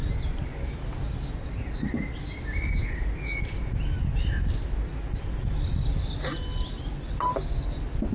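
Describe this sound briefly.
Outdoor ambience.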